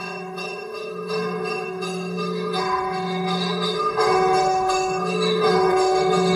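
Church bells ringing: quick, even strokes of small bells about four a second, with a heavier bell struck about every second and a half, and the tones ringing on under each other. The ringing grows steadily louder, as if fading in.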